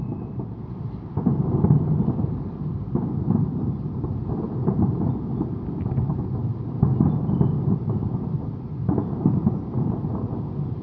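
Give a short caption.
Aerial fireworks shells bursting one after another in a continuous barrage, heard from a distance as many overlapping booms that merge into a rolling, thunder-like rumble.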